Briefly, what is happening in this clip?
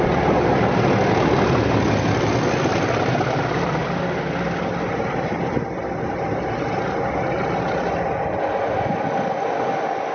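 Train passing close by.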